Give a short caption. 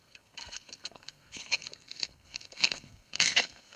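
Irregular scraping, clinking and rustling of a climber downclimbing rock: gloved hands, boots and an ice axe knocking and scraping against rock and loose scree, with jacket rustle.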